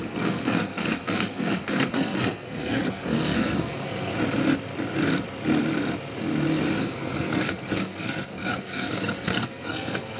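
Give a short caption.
Wood lathe spinning a wooden sofa leg while a hand-held turning chisel cuts into it: a rough, rasping scrape over the hum of the lathe's motor.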